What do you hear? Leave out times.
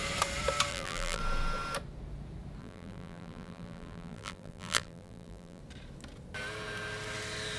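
Fujifilm Instax Mini Link printer running its small motor, whirring steadily as it prints and feeds out a sheet of instax mini film, with a few small clicks.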